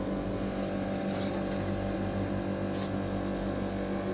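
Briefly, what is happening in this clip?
Steady electrical hum of several fixed tones over a low buzz.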